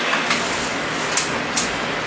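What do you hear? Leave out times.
Candy-kitchen work noise: a steady din with frequent sharp knocks and clicks as hard candy is handled on a steel worktable and drawn through a hand-cranked candy-pulling machine.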